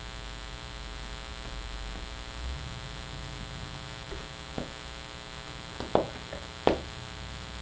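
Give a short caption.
Steady electrical hum with a buzzing stack of overtones. A few sharp clicks cut through it.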